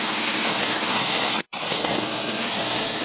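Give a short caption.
A waterfall gives a loud, steady rush of falling water.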